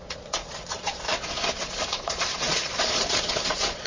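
Thin plastic wrapping crinkling and tearing as it is handled and pulled off a DVD case, a dense run of crackles starting about half a second in.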